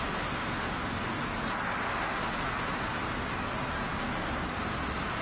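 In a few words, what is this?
background noise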